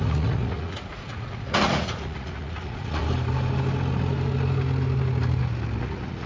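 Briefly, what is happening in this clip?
JCB 3DX backhoe loader's diesel engine working the front loader, revs rising and falling as the bucket scoops and lifts soil and broken bricks.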